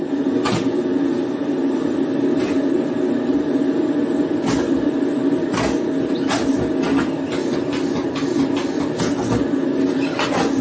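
Vacuum cleaner running steadily, sucking latex gloves up through a narrow nozzle on its hose, with occasional sharp clicks.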